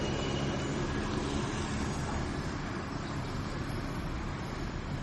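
Steady street traffic noise with a low vehicle engine hum that fades about two seconds in.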